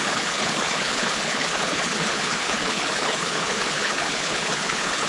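Steady, even rush of flowing water from a mountain stream, cutting off abruptly at the very end.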